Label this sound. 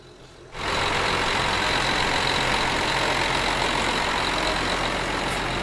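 tractor engine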